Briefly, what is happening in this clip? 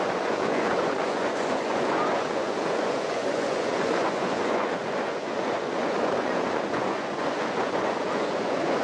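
Steady rushing and splashing of water as the hull of a passing cruise ship pushes its bow wave and wash along, mixed with wind on the microphone.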